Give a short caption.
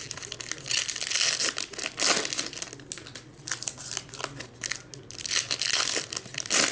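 Foil wrappers of 2017 Topps Chrome baseball card packs being torn open and crinkled, pack after pack, in irregular bursts with short pauses between.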